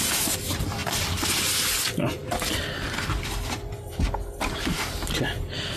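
Vinyl records in paper inner sleeves being slid out of a cardboard gatefold jacket and laid down: a rustling paper slide for the first couple of seconds, then scattered light taps and clicks of handling.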